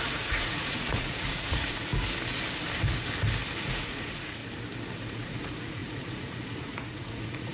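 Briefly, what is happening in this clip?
Baby bella mushrooms sizzling in butter and sauce in a nonstick frying pan, stirred with a slotted spatula that knocks and scrapes against the pan now and then.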